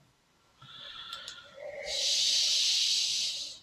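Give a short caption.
Several bursts of breathy hissing noise picked up by a video-call microphone.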